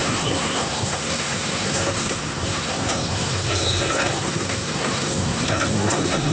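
Onion, tomato and garlic frying hard in hot oil in a wok over a gas burner, sizzling steadily while a metal ladle stirs and tosses them.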